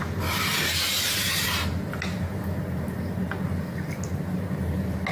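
Metal cutlery clinking against a ceramic soup bowl four times, the last one loudest, with a breathy hiss lasting about a second near the start.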